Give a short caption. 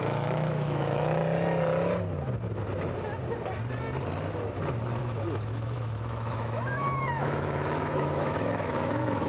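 Rock crawler buggy's engine working hard up a loose rock climb, its pitch rising and falling as the throttle is blipped.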